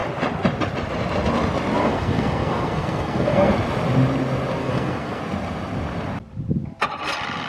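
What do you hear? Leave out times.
Duck boat outboard motor running and revving.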